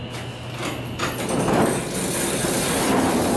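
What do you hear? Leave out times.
A large door being slid shut.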